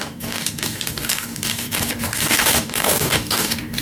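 Thin plastic packaging crinkling as hands handle it: a quiet, irregular run of crackles.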